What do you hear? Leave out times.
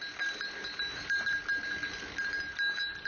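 A small bell ringing and jingling over and over, with frequent rattling knocks, rung constantly as a warning to other riders on the trail.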